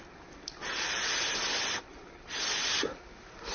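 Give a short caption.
A person blowing on steaming hot noodles to cool them.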